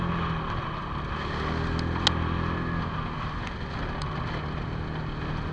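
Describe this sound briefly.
Side-by-side utility vehicle's engine running as it drives over rough ground, its pitch rising and falling with the throttle. A few sharp knocks from the vehicle jolting.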